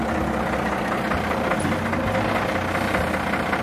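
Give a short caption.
Truck engine idling with a fast knocking rhythm. It starts suddenly and runs steadily.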